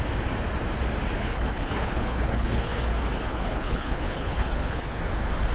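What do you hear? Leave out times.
Wind buffeting the microphone outdoors: a low, uneven rumble that swells and eases.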